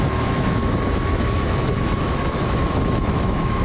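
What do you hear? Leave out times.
Single-cylinder four-stroke Honda GX270 engine of a SODI RT10 rental kart running at racing speed. Its note rises as it accelerates and drops several times as the driver lifts for corners.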